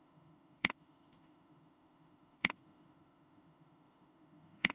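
Computer mouse clicking three times, about two seconds apart, each a sharp double click of button press and release, over a faint steady low hum.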